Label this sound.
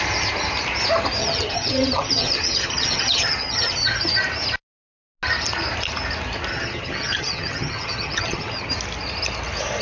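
birds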